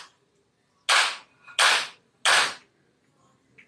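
Chalk writing on a chalkboard: four quick strokes, each starting sharply and scraping off within a fraction of a second.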